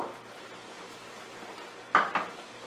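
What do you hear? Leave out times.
A Russian legless lizard (sheltopusik) feeding on a roach next to its ceramic dish makes a few short, sharp clicks and knocks.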